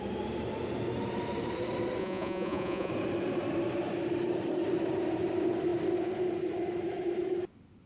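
Alstom Metropolis driverless metro train departing and accelerating: the electric traction motors give a whine that rises slowly in pitch over the rumble of the wheels, growing a little louder as the train speeds up.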